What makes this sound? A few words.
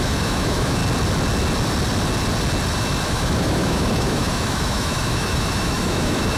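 jet turbine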